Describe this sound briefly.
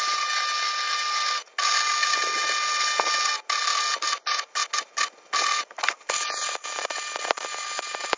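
Shop work on steel, edited together: clinks, knocks and short scrapes of metal being handled.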